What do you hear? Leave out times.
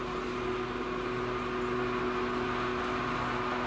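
Class 66 diesel-electric freight locomotive approaching under power, its two-stroke V12 diesel engine droning steadily and growing louder as it nears.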